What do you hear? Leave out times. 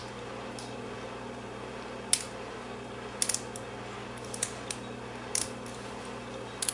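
Lock pick and tension wrench working the pins of a brass pin-tumbler padlock during single pin picking: light, irregular metallic clicks and ticks, about a dozen.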